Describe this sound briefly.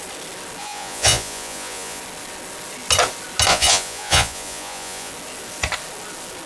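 Sharp clicks of keys being pressed on a home computer keyboard, irregularly spaced.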